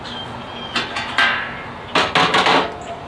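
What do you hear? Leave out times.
Metal clanks and knocks from the steel lid of a Char-Griller Gravity 980 charcoal smoker as it is grabbed by its handle and swung open.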